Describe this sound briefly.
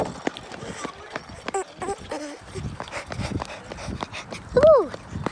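Walking footsteps and knocks from handling a phone: irregular taps with low rumbling.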